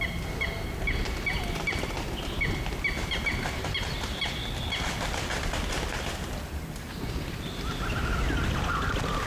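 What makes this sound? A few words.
bird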